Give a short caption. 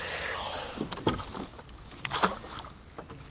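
Water splashing and sloshing against a canoe as a hooked smallmouth bass thrashes at the surface and is netted, with a few sharp knocks along the way.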